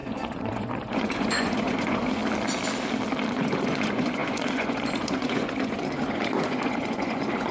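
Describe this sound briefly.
Spicy braised beef short ribs simmering in an electric multi-grill pot: a steady crackling bubble of the boiling sauce.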